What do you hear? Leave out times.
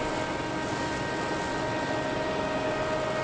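Dewulf Kwarto self-propelled chicory root harvester running while lifting roots: a steady machine drone from the engine and working parts, with a steady whine of several pitches over it.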